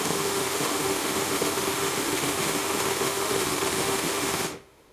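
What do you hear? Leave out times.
Stuart triple expansion model steam engine running fast.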